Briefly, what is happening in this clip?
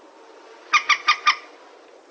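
Recorded lure call of a rice-field rail, played to draw birds to a net.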